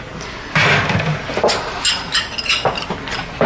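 China coffee cup, saucer and teaspoon clinking together, a handful of sharp clinks and light knocks spread over a few seconds.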